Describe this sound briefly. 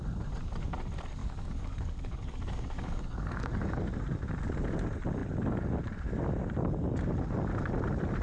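Wind buffeting an action camera's microphone together with the rumble and rattle of a mountain bike's tyres and frame running fast down a loose gravel trail.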